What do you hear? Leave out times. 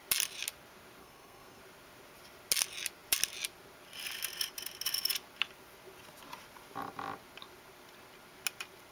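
Daisy Model 1894 BB gun being handled close up.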